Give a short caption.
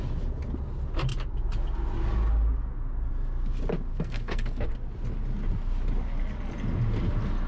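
A steady low rumble inside a stopped Chery Tiggo 7 Pro.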